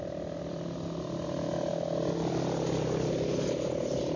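Sendaren kite hummers mounted on motorcycles droning steadily, several held tones sounding together. About two seconds in, a motorcycle carrying one passes close by, and its engine and rushing air swell and then fade.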